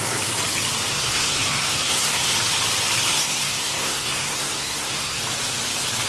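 Tomato passata sizzling steadily in a frying pan of hot oil and garlic as it is poured in.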